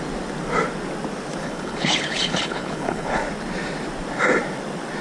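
An angler straining against a big fish, breathing hard: a few short sniffs and puffs of breath, the strongest about four and a half seconds in, over a faint steady hiss.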